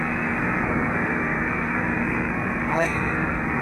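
Car cruising on a highway, heard from inside the cabin: a steady rush of road noise with a low hum underneath.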